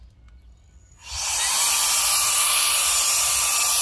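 Handheld battery mini blower switched on about a second in, then running steadily: a loud rush of air with a steady whine from its small fan motor, blowing sand and dust off the ground.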